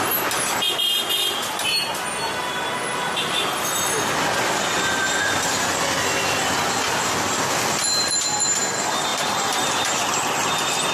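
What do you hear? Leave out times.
Busy road traffic: a steady wash of vehicle noise with horns tooting now and then.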